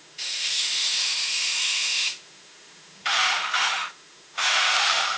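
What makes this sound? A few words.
RC tank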